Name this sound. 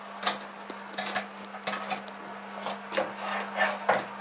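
hand tools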